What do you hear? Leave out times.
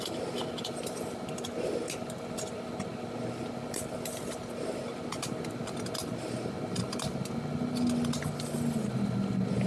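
Carving knife whittling a small wooden figure by hand: short, sharp, irregular clicks and snicks as the blade slices chips from the wood.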